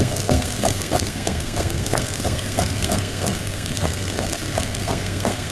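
Knife chopping walnuts on a plastic cutting board in light, irregular taps, about two a second, over a faint steady sizzle of a spinach and onion filling frying in a pan.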